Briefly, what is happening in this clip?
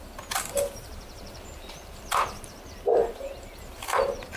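A kitchen knife slicing a cucumber on a cutting board.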